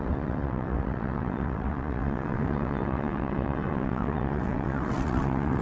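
Someone walking through undergrowth, with a steady rustle and handling noise. Sharper crackles of brushed vegetation come near the end.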